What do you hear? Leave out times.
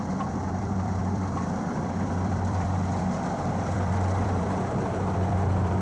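Kubota DC-70 Plus rice combine harvester running steadily at close range while harvesting, its diesel engine and threshing drum giving a continuous deep hum.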